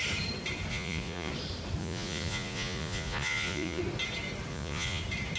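Light clinks and taps of glassware being handled as a tall glass measuring cylinder is set up. There are a handful of short, high ringing clicks, the sharpest about three seconds in.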